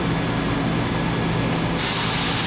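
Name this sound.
subway train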